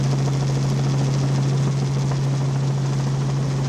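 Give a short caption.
Helicopter in flight, heard from on board: a steady low rotor hum under a loud, even rush of engine and air noise.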